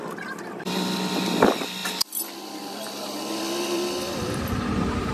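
Workshop noise from metal tools working on a truck differential's ring gear and housing, broken into short clips that cut off abruptly. There is a sharp metal knock about one and a half seconds in.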